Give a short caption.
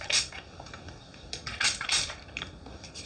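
Short hisses of hairspray spritzed from a pump spray bottle.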